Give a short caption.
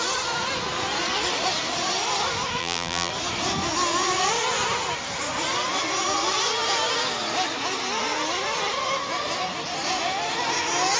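Several radio-controlled racing trucks running together, their motors whining and rising and falling in pitch over and over as they accelerate and brake around the track.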